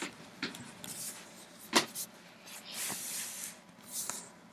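Handling noise from a laptop being picked up and moved: a few light clicks and bumps, one sharper knock about two seconds in, and brief rustling.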